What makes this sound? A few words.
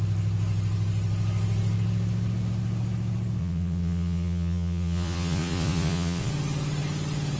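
car engine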